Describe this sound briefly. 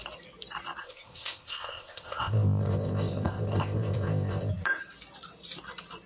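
Stone pestle grinding and crushing chilies, shallots and garlic in a stone mortar.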